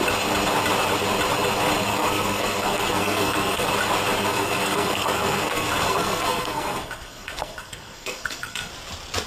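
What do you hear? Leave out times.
Front-loading washing machine tumbling a load.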